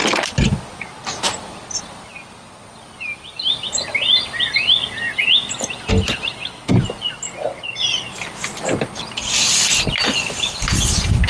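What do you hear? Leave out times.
Small birds chirping in the background.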